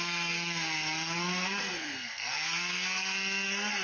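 Petrol chainsaw's two-stroke engine held at high revs while cutting into a wooden carving. It drops off briefly about halfway through, revs up again, and falls away near the end.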